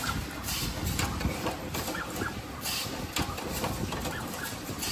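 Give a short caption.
Automatic double-sided wire crimping machine running.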